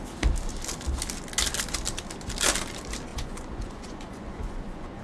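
Trading cards being handled and shuffled in the hands: light clicks and papery rustles of card stock sliding against card, busiest around two to three seconds in.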